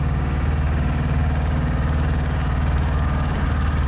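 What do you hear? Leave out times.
Steady low drone of a DAF XF 480 truck's six-cylinder diesel engine running at idle to drive the truck-mounted loader crane's hydraulics, even in level throughout.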